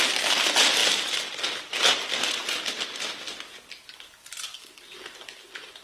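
Doritos chip bags crinkling loudly as they are pulled open, with a sharp crackle about two seconds in, followed by fainter, sparse crunches of tortilla chips being bitten that fade toward the end.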